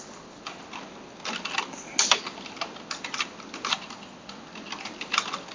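Typing on a computer keyboard: irregular runs of quick keystrokes with short pauses between them.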